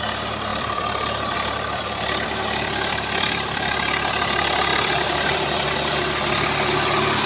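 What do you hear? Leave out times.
Swaraj 742 FE tractor's three-cylinder diesel engine running steadily while driving a rotavator through the field.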